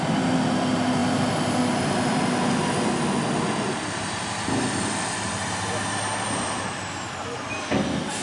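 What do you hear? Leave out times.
Heavy truck-and-trailer machinery running.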